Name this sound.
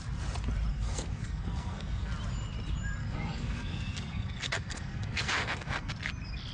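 outdoor ambience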